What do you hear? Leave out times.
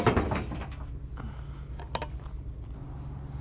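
Irregular knocks, clicks and light clinks of fishing gear being handled and carried across granite jetty boulders, over a steady low rumble.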